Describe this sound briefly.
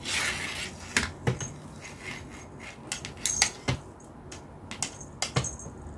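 A cat playing with a feather wand toy on a corrugated cardboard scratcher: scattered light clicks, scratches and rustles of claws on cardboard and feathers brushing.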